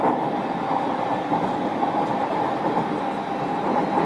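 JR Kyushu 305 series electric train heard from inside a motor car while running between stations: a steady rumble of wheels on rail with a faint motor hum and a few light clicks.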